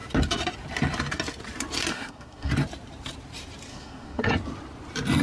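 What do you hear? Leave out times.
Handling noises from a damaged wooden coffee-grinder box being taken apart by hand: scattered knocks and clicks of wood on a wooden table, with short scraping and rubbing as loose decorated side panels are worked free.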